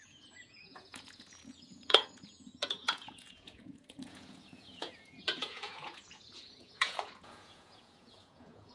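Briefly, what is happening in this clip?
Cookware and utensils being handled: irregular clinks and knocks of pots, dishes and spoons, with a few faint bird chirps.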